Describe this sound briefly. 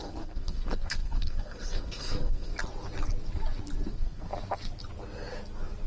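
Close-miked chewing and mouth sounds of a person eating rice and braised pig-head pork, with many short, irregular clicks.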